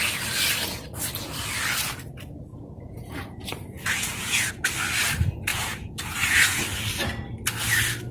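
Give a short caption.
Hand trowel scraping and rubbing across wet concrete in repeated uneven strokes, smoothing the surface of a freshly poured slab.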